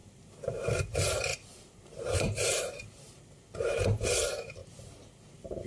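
Small kitchen knife slicing a peeled raw potato held in the hand, over and onto a dish. There are three short rasping cuts about a second and a half apart, each with a sharp click, and a fourth starting near the end.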